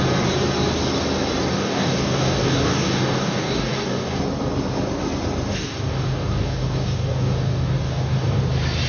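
Freight train passing close by: a BNSF diesel locomotive's steady engine drone as it goes past, then hopper cars rolling by with a continuous rumble of wheels on rail.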